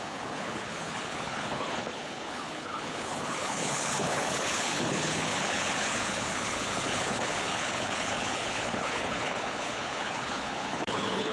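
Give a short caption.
Traffic on a rain-wet street: a steady hiss of tyres on wet pavement that swells as vehicles pass, with city buses among them.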